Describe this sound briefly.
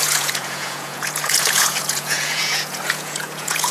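Water splashing and sloshing.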